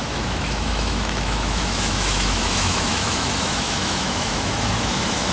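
Car tyres hissing on a rain-soaked road as a car drives past, swelling about one and a half seconds in, over a steady wash of rain and traffic noise.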